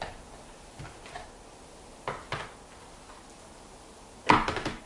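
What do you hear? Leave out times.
Food containers and refrigerator fittings being handled.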